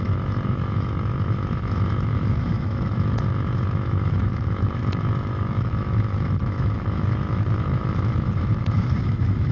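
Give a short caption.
Bajaj Dominar 400's single-cylinder engine running steadily under way, its note rising and falling slightly, over a heavy rush of wind and road noise.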